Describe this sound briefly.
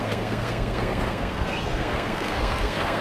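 A boat with four Mercury 450 outboard engines running as it passes, a steady low hum under water rushing along the hull.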